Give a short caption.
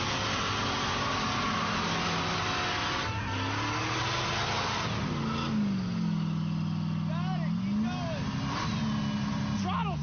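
V8 engine of a Jeep Wrangler run at high revs with its tyres spinning and flinging mud in deep mud.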